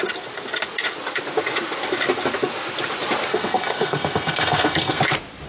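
Many small, rapid clicks and scrapes of the telescope mount's RA-axis housing and its wooden padding strips being shifted and reset in a bench vise, ending with a sharper click about five seconds in.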